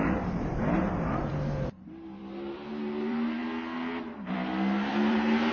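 Racing car engine at full throttle, climbing in pitch and dropping sharply at two upshifts. It opens with a few quick rising revs, then cuts abruptly about one and a half seconds in to a quieter run that builds steadily.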